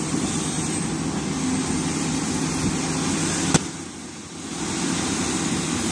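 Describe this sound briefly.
Hidromek HMK300LC-3 excavator's diesel engine running under working load: a steady hum with a higher tone that comes and goes.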